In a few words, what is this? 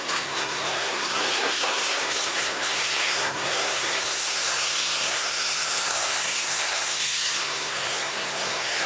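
air blower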